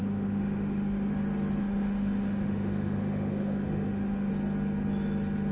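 Steady electrical hum from the microphone's sound system, a low hum holding several fixed tones without change.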